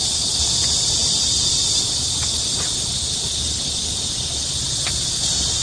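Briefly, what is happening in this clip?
Steady chorus of insects, an even high-pitched buzz that does not change, with a few faint ticks.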